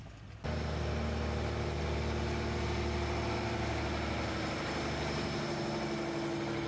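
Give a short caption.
Diesel truck engines idling with a steady low hum.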